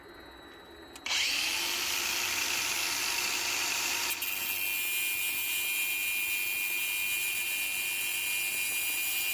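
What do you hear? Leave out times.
MX-210V benchtop metal lathe running at slow speed with a steady high whine.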